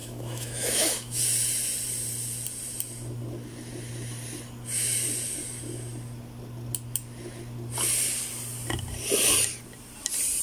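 A man breathing close to the microphone: several slow, airy breaths a few seconds apart, over a steady low electrical hum, with a few small clicks.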